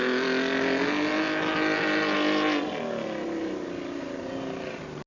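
Race car engine running at speed, its pitch climbing slowly, then falling and fading about two and a half seconds in; the sound cuts off abruptly shortly before the end.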